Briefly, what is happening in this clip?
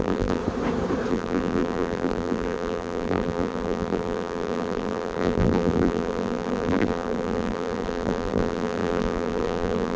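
A steady buzzing hum of a dense mass of honeybees around an open hive, from a very populous colony, with a few short knocks and clicks scattered through it.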